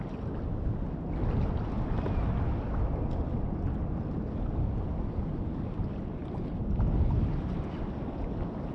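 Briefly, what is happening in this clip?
Wind buffeting the microphone over choppy sea, with small waves lapping and slapping against a kayak hull in an uneven, continuous rush.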